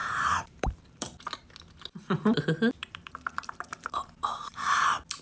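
Close-up eating sounds: wet mouth noises and chewing, a short hummed "mmm" a little over two seconds in, then a quick run of small crunchy clicks as passion fruit is eaten.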